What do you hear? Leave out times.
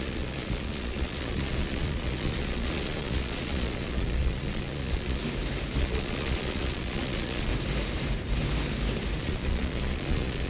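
Heavy rain falling on a moving car's roof and windshield, heard from inside the cabin, over a steady low rumble of road and engine noise.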